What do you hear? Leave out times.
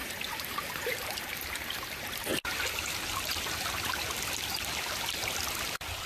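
Shallow, muddy flash-flood runoff flowing over a dirt track: a steady rush of running water.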